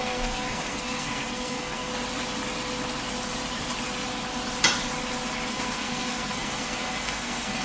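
Beef pieces frying in hot oil in a nonstick pan, a steady sizzle, with one sharp click about four and a half seconds in.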